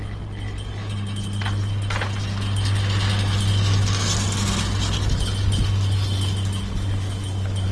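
Edelweiss chairlift running: a steady low mechanical hum with a few sharp clicks about one and a half seconds in and some knocks around the middle, where it grows louder.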